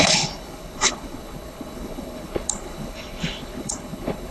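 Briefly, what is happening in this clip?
Typing on a computer keyboard.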